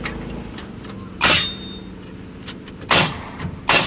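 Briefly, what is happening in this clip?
A series of sharp knocks and blows, about nine, scattered irregularly, as wooden framing rafters are set and tapped into place against the roof sheathing.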